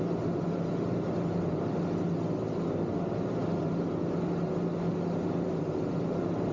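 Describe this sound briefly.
Twin Yamaha 250 outboard motors on a Kingfisher 3025 GFX boat running underway at a steady pace: a constant, even engine drone with no change in speed.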